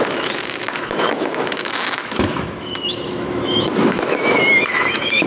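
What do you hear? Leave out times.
Fireworks display going off in a continuous barrage of sharp bangs and crackles.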